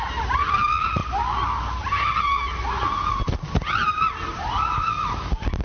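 High-pitched shrieks repeated over and over, each cry rising and then falling, with a couple of sharp knocks about three and a half seconds in.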